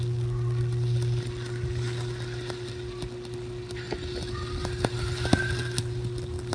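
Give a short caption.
Microwave oven transformer with a single-turn thick-wire secondary humming under heavy load while the short iron wire across it melts and burns, with a sizzling crackle and sharp pops as sparks fly.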